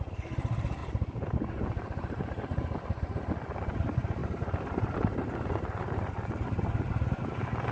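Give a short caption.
Wind buffeting the microphone over a motorcycle engine running at riding speed.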